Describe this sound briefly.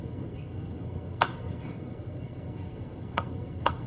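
Kitchen knife slicing peeled garlic cloves on a plastic cutting board: the blade taps the board irregularly, about a dozen or so times, a few of them sharper and louder, over a steady low hum.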